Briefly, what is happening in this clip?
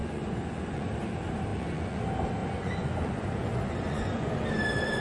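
JR East E531-series electric train pulling into the platform: a steady rumble of wheels and motors that slowly grows louder.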